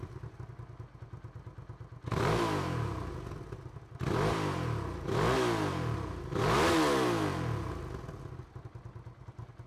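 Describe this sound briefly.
Hyosung GV650's 647 cc V-twin engine, stationary, revved in quick throttle blips, mostly in clusters of two or three. Each rev rises and falls back to idle, with the engine idling between clusters.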